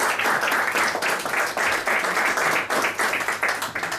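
Small audience clapping, dying away near the end.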